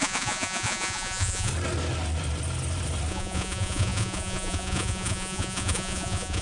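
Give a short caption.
Kenne Bell supercharged 6.2-litre V8 of a Camaro SS being started.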